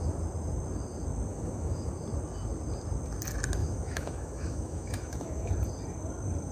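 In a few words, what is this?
cat chewing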